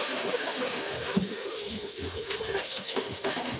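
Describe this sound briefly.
Egg sizzling in hot oil in a steel wok, with a slotted metal spatula scraping and tapping on the pan as the egg is broken up and scrambled.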